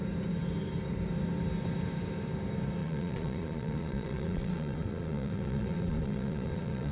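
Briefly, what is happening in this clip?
Airbus A320's jet engines running at taxi power, heard from inside the passenger cabin: a steady hum with several held tones and no rise in level.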